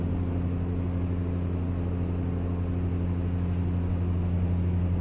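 Steady low hum with a hiss over it, unchanging, as from a running appliance or motor.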